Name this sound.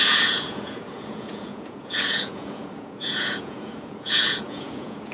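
breathing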